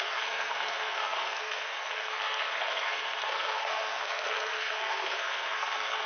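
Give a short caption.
Steady rushing of water flowing into a pump-station wet well as the level rises.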